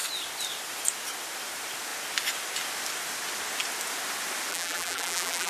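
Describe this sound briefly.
Outdoor woodland ambience.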